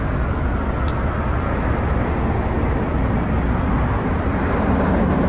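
Steady noise of street traffic passing, growing a little louder near the end.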